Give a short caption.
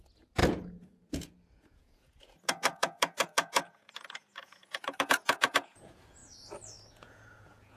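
Repeated hollow thunks and knocks as the plastic front bumper of a VW T4 van is worked and jolted forward to slide it off its mounting brackets.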